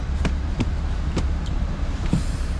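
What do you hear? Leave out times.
A motor vehicle engine running with a steady low rumble, with scattered light clicks.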